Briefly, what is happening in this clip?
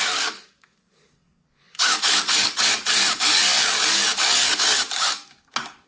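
Small cordless power tool spinning a ball-end hex bit to run in Allen-head bolts. It runs in two bursts.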